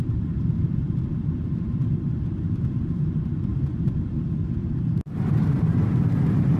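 Cabin noise of a Boeing 777-300 in flight: a steady low rumble of engines and airflow heard from a passenger seat. It cuts out for an instant about four and a half seconds in and comes back a little louder and hissier.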